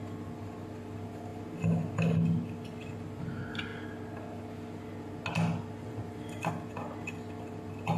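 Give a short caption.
Small metal parts and tools clicking and clinking against each other and the bench as the thermostat is taken off a steam iron's soleplate: irregular sharp knocks, some in quick pairs, over a steady low hum.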